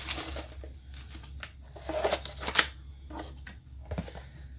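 Plastic packaging rustling and crinkling as a diamond-painting kit's bagged contents are handled and unpacked, with a few sharper clicks and rasps along the way. A steady low hum runs underneath.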